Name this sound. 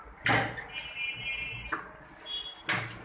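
hand tools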